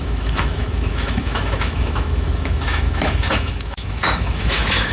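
Scattered light clicks and taps as pulp-covered cacao beans are pulled from the pod and dropped into a plastic container, with one sharper tap about three seconds in.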